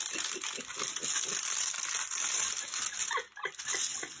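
Diamond painting canvas and its plastic cover film rustling and crinkling under hands pressing and smoothing it flat, with many small crackles.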